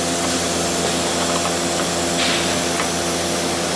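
Steady machine hum with several fixed pitches, like a shop fan or compressor running. Over it come a few light ticks and a short scrape about two and a half seconds in, from a wrench working the rusty brake line fitting on the rear caliper.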